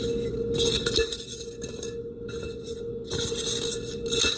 Sound effects > Other
Breaking small styrofoam pieces. My cat HATES it. LOL Recorded on iPhone 16e. Placed it inside a small cookie jar with no lid for a bit of natural reverb.
Annoying, Funny, Random, Styrofoam, Sueaks